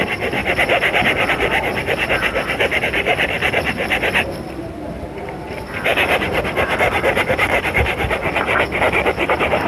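A hand-held hacksaw blade sawing through the steel wire armour of an armoured power cable in quick back-and-forth strokes. The sawing stops for about a second and a half partway through, then resumes, easing off briefly near the end.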